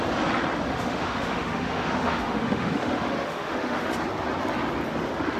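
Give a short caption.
Wind buffeting the phone's microphone.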